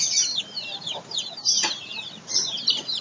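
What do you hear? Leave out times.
A flock of young chickens peeping: many short, high chirps, each falling in pitch, overlapping without a break.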